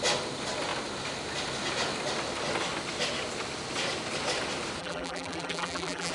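Monsoon rain falling steadily, with irregular sharp ticks of drops striking close by.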